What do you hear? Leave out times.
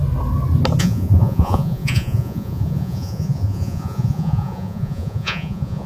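Light clicks and taps from hands and utensils on a steel plate as poppy seeds and pistachios are sprinkled onto a freshly fried malpua.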